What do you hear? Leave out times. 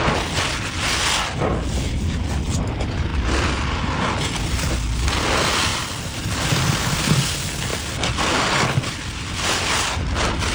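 A soaked sponge full of thick suds squeezed over and over by a gloved hand in a basin of foam: wet squelching and squishing of foam, in irregular repeated squeezes.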